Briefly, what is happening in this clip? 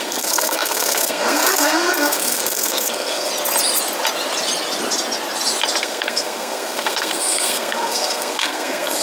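Scattered light metal clicks, taps and the odd sharper knock as steel frame members and bolts of a hydraulic press frame are handled and fitted together, with faint bird chirps in the background.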